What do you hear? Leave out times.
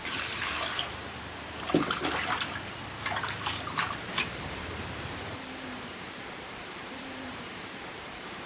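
Water sloshing, splashing and trickling as hands rub and rinse sardines in a clay pot of water, with small irregular splashes and knocks. A thin high whine comes and goes behind it.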